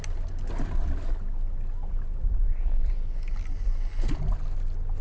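Steady low rumble of wind and water around a small drifting boat at sea, with a few light clicks from the spinning reel as it is handled.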